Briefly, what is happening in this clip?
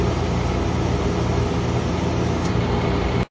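Steady hum and hiss of a rolled-ice-cream machine's refrigerated cold plate running.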